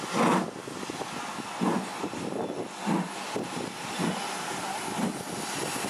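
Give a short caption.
Steam locomotive 42968 chuffing slowly as it moves off.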